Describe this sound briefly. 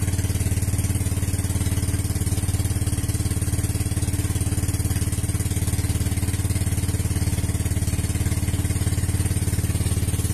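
Outrigger bangka boat's engine running steadily at cruising speed, an even low drone with no change in pace.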